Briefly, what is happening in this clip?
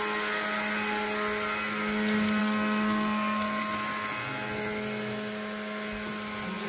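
Electric mixer grinder's motor running with a steady, even-pitched hum, growing slowly fainter.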